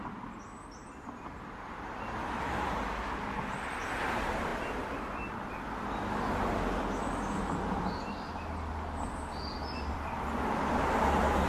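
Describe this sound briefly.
Street ambience: road traffic passing in slow swells.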